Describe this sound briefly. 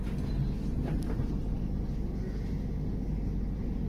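Steady low rumble of a moving passenger train's wheels running on the track, heard from an open coach door, with a few light clicks.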